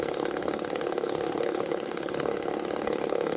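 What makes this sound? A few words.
model aircraft engine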